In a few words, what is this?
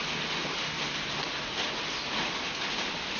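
background noise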